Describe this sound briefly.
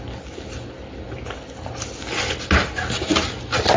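Eating sounds: scattered soft clicks, rustles and crinkles as food is picked at by hand.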